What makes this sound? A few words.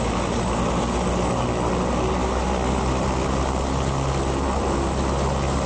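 helicopter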